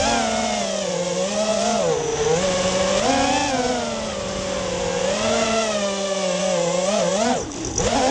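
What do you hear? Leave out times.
Onboard sound of an X210 FPV racing quadcopter's four T-Motor F40 V2 2300KV brushless motors spinning DAL Cyclone propellers: a loud whine whose pitch rises and falls constantly with the throttle as it flies.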